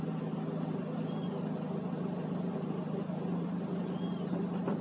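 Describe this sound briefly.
Ford Focus 2.0 Duratec inline-four through its stock exhaust: the revs fall back to a steady idle.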